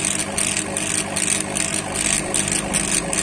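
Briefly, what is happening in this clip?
Laser engraving machine running as it engraves a line of text into wood.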